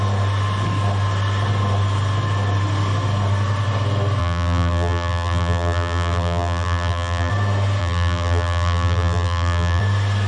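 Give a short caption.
Electric dough mixer running steadily, its motor giving an even deep hum with a thin higher whine above it, as the paddle kneads flour and water into bread dough.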